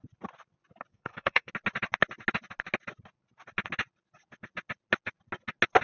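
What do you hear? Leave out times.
Kitchen knife slicing raw potatoes on a wooden cutting board: quick runs of sharp taps as the blade strikes the board, with short pauses between runs.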